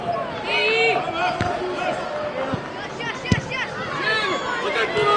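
Football being played, with high-pitched shouts from the players on the pitch and several sharp thuds of the ball being kicked, the loudest about three and a half seconds in.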